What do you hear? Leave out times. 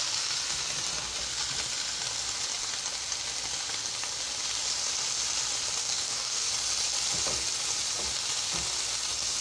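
Cubes of paneer sizzling steadily as they fry in a little oil in a pan. The sizzle swells and eases as the pieces are turned over with a fork.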